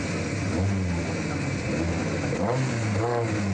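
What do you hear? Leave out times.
Toyota MR2 AW11 engine revved repeatedly at a standstill.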